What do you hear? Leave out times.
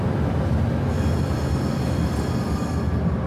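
Tatra T3 tram heard from inside while running: a steady low hum and rolling rail noise.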